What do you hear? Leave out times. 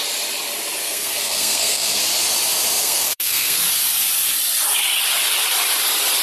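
Carpet extraction wand running.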